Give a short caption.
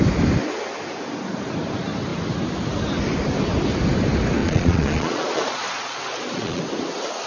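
Sea surf breaking and washing up over sand close by, a loud steady rush that swells and ebbs, with wind buffeting the microphone.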